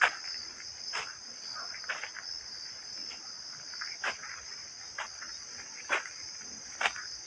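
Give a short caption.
A steady, high-pitched chorus of insects.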